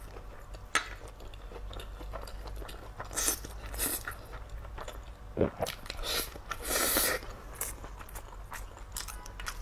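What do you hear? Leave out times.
Close-miked eating: chewing and wet mouth sounds from mouthfuls of fried rice, with sharp clicks and scrapes of a large white spoon against a stainless steel pot scattered throughout.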